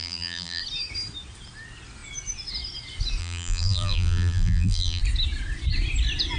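Wild songbirds singing and chirping, many short calls and trills overlapping. From about three seconds in, a low rumbling noise joins and stays.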